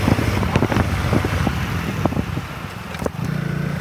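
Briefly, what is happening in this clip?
Yamaha motorcycle engine running steadily while riding along a street, with wind rushing and buffeting on the microphone.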